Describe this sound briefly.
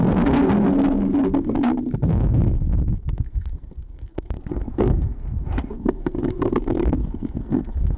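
Underwater sound picked up by a submerged camera while snorkeling.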